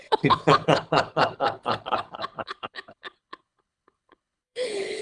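People laughing: a quick run of chuckles that fades out about three seconds in, then after a brief pause the laughter starts again near the end.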